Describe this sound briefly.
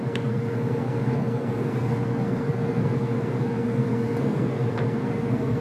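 Steady machine hum: a motor or fan running, with one constant mid-pitched tone over a low drone. A few faint clicks sound over it.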